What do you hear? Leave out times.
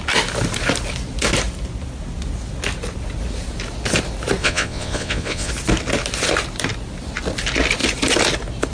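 Hands handling a plastic clamshell VHS case and its cassette: irregular clicks, taps and rustles of plastic.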